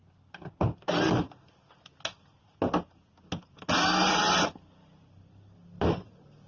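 Black+Decker cordless drill running in two short bursts, the second a little under a second long with a rising whine, as screws are backed out of a wooden board. Light clicks and knocks of handling come between the bursts, with one sharp, loud knock about six seconds in as the drill is set down on the bench.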